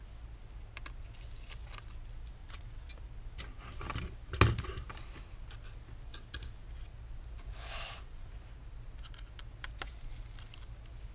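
Small clicks and taps of hands working on a laptop's display assembly, taking out the LCD panel's screws and lifting the panel from its metal frame. One louder knock comes about halfway through, and a short scrape a few seconds later.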